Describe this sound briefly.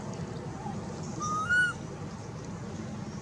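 Baby macaque crying.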